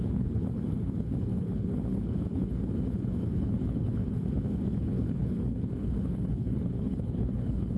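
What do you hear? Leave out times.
Steady low rumble of a jet airliner's engines and airflow heard inside the passenger cabin during the descent on approach.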